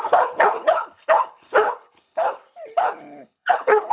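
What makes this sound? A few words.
dog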